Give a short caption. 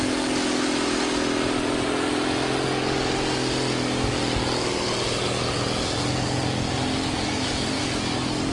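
John Deere farm tractor's diesel engine running steadily at high power under heavy load, dragging a weight sled in a tractor pull.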